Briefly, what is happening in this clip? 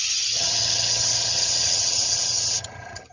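Gravity-feed airbrush spraying paint.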